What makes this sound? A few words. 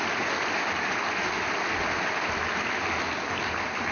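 applause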